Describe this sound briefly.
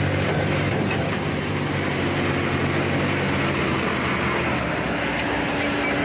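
Mahindra 475 tractor's diesel engine running while the tractor is driven, its engine speed changing a few times, with occasional clanks and rattles.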